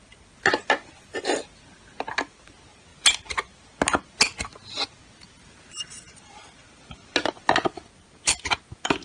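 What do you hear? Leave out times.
An irregular run of sharp clicks and clinks from a Marxman aerosol hole-marking tool, its hard plastic tip and can pressed through a fitting's screw holes against the wall to spray marker dots.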